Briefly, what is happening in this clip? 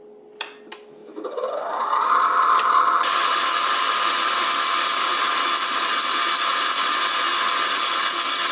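Wood lathe spinning up with a rising motor whine.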